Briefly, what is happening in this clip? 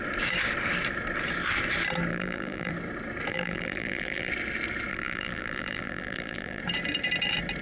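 Muffled underwater sound picked up through a GoPro's waterproof housing on a fishing line: irregular sharp clicks and knocks over a steady high hum.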